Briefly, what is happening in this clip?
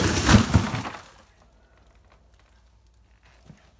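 Cardboard boxes of canned food being shifted by hand, cans clattering and knocking together with cardboard scraping.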